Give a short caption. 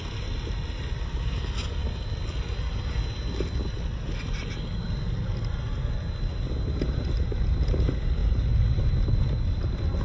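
WPL C24 RC crawler's 370 brushed motor and single-speed gearbox running as the truck crawls over dirt and roots, heard as a steady low rumble with scattered small clicks.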